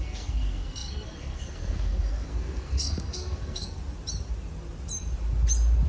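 A bird chirping over and over, short high notes about two a second from about halfway through, over a low rumble that swells louder near the end.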